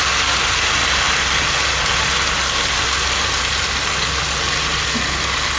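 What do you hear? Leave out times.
Chicken and vegetable stir-fry sizzling in a frying pan as oyster and soy sauce is poured in and stirred through. It is a steady hiss that slowly dies down, over a faint low hum.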